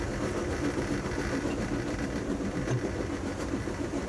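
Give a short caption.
Amtrak Coast Starlight passenger car rolling along at speed, heard from inside the rear car: steady wheel-on-rail running noise with a constant low hum through it.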